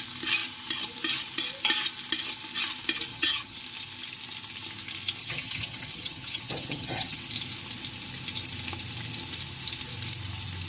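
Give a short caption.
Chopped red onions sizzling in hot oil in a metal pot, frying on their way to golden.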